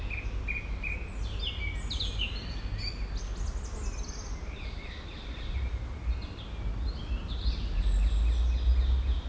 Brussels, Parc Duden, a dead bird near the water.
En promenade au Parc Duden à Bruxelles, jai vu un trou deau et une charogne pourrissante, un oiseau vraisemblablement.
Forest, Belgium, 16 June 2008